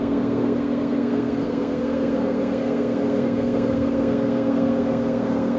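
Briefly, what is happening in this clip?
Steady hum of a motor vehicle engine running.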